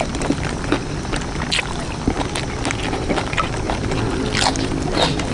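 Close-up chewing of raw papaya leaves, an irregular run of crisp crunches and wet mouth clicks. Short high chirps start repeating near the end.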